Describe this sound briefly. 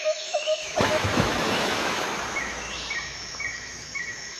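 Birds and insects calling.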